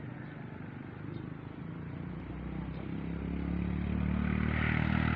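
A motor vehicle's engine running close by, growing steadily louder from about two and a half seconds in as it draws near.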